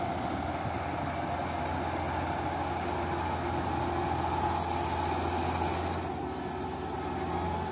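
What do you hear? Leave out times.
A rice combine harvester's engine running steadily as the machine cuts paddy.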